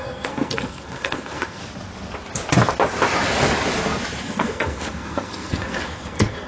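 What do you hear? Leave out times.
Footsteps and scuffing on a debris-strewn wooden floor, with scattered knocks and clicks.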